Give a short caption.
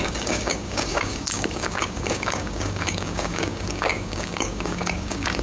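Close-miked chewing of a mouthful of Caesar salad.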